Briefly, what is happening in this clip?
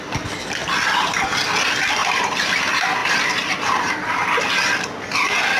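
Steel spoon stirring and scraping round a stainless steel bowl of thin rice-flour batter in kokum water, with steady clinking against the bowl.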